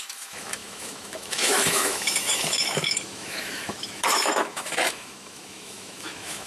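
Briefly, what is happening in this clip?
Metal clinks, scrapes and rattles from handling a riding mower's steel deck as its belt is worked off the pulleys and the deck is moved. They come in several separate bursts.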